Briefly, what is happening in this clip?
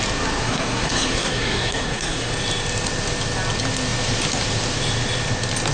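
Small scattered clicks and taps of an Oppo A33w phone's cracked display assembly being handled and separated from its metal frame, over a steady background hum.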